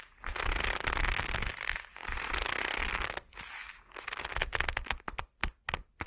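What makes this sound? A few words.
leather gloves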